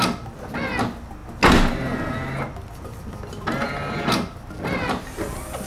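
BMW E93 M3's electric trunk latch actuator motor whirring in several short runs, with one sharp clunk about one and a half seconds in as the latch releases the lid. The repaired actuator is working.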